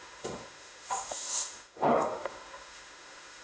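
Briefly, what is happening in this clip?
Light handling sounds of hands shaping balls of dough and setting them down on a baking tray: a few soft knocks and a brief rub.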